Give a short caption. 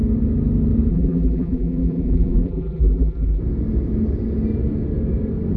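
Car engine and road noise picked up by a dashcam inside the cabin while driving: a steady low rumble with a faint engine hum that comes and goes.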